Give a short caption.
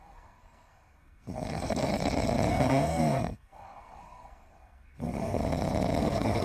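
A kitten snoring.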